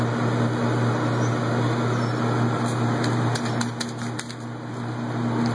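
Steady low mechanical hum over a constant rushing noise, with a few faint clicks about halfway through.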